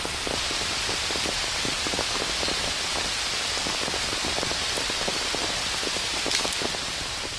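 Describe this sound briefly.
Steady rain falling, dense drops hitting close to the microphone.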